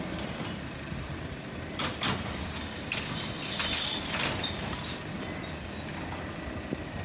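Front-loader garbage truck's diesel engine running steadily while its hydraulic forks lift a container over the cab to empty it and lower it again. A few sharp knocks come around two and four seconds in.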